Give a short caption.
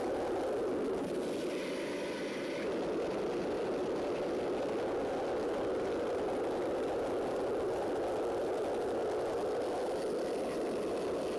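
Home-built gas turbine engine running loudly and steadily.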